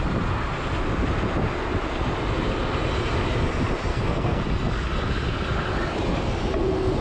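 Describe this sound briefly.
Riding noise from a Razor RSF electric bike under way: steady wind rushing on the microphone and road rumble.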